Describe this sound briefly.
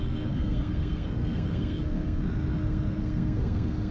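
Bajaj Pulsar NS125 single-cylinder engine running at a steady high speed of about 105 km/h, its pitch holding even, heard from the rider's seat under heavy wind rumble on the microphone.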